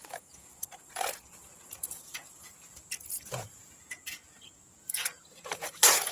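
Fishing net being handled: irregular rustles, clicks and knocks, the loudest a longer rustle about five and a half seconds in.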